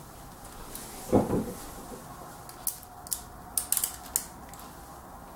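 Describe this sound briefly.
Small clicks and knocks of screws and expansion-slot covers being handled at the back of a computer case, freeing a slot for a graphics card.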